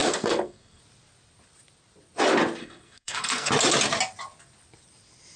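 Short bursts of rough scraping and rubbing, as from a hand brushing over rusted sheet steel: one just at the start, then a short one about two and a half seconds in and a longer, choppier one a second later.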